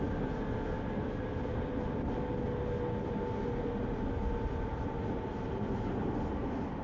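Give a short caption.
JR East 209 series (500 subseries) electric train running, heard from on board with the air conditioning on.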